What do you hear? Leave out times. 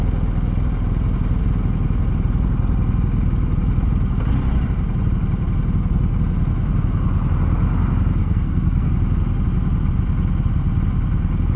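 BMW R1250 GS Adventure's boxer twin running at low road speed, a steady low rumble heard from the rider's seat.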